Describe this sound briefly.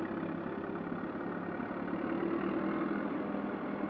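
Rome plow bulldozer's diesel engine running steadily.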